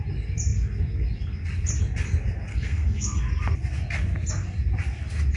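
A bird repeating a short, high chirp about every second and a quarter, over a steady low rumble.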